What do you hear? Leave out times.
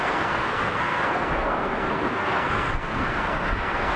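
Jet airliner engines on landing and approach: a steady, loud rushing roar with a faint high whine that slowly falls in pitch.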